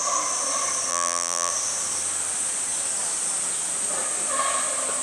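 Cicadas shrilling steadily in summer heat, a high continuous sizzle, with a second, lower buzz coming in for a couple of seconds near the start and again near the end.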